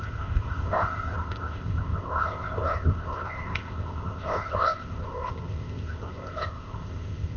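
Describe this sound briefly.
Canada geese honking in many short, repeated calls over a steady low rumble.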